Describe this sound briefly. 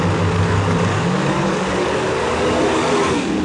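Two no-prep drag cars, one a nitrous-assisted Ford Probe, run at full throttle down the drag strip, engine pitch climbing through the pass.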